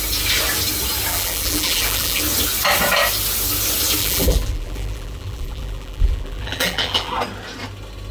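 Water running steadily from a tap, shut off abruptly a little past halfway. Afterwards a few light knocks and clatters as a plastic cutting board is handled on the counter.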